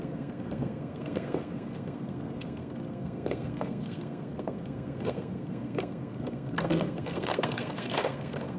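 Cardboard booster boxes of plastic miniatures being handled and torn open: scattered small clicks and rustles of card, busier near the end.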